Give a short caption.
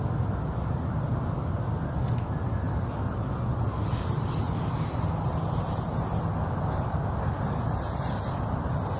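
Crickets chirping, a short high chirp repeating steadily, over a steady low rumble of background noise.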